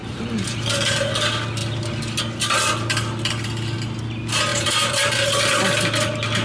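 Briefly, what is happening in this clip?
A round steel wire grill rack being lowered and shifted into place with metal rods over a barbacoa pit: irregular metallic clinks, rattles and scrapes of wire against rods, the pot and the brick rim.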